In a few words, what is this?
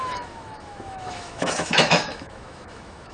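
power tool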